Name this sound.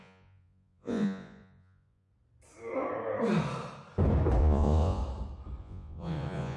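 breathing, dumbbells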